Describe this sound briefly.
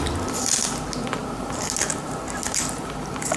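A poodle biting and chewing a hand-fed piece of crisp white food.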